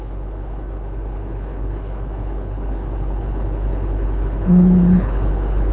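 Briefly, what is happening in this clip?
A steady low rumble of background noise that slowly grows louder.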